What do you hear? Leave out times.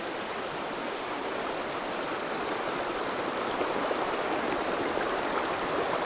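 Small mountain trout stream running over rocks.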